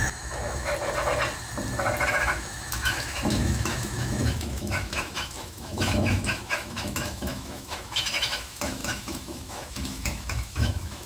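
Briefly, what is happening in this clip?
Beaten egg frying in oil in a nonstick pan.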